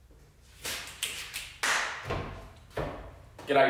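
Several light, separate taps and knocks spread over about three seconds, with a man starting to speak near the end.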